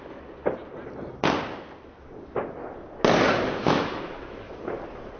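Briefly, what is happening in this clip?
Pangu 'Brazilian Box' consumer fireworks cake firing its aerial shots in a continuous chained sequence.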